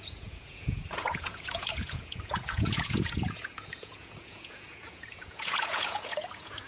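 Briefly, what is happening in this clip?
Water splashing and trickling as hands scoop paddling-pool water over a small wet monkey and it drips and runs back into the pool, in repeated short splashes.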